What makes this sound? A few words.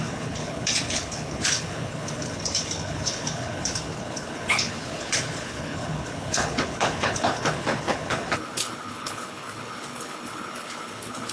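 clicks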